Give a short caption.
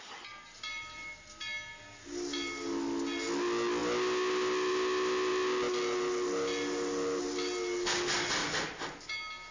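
Narrow-gauge steam locomotive whistle sounding two long blasts, each a chord of several tones.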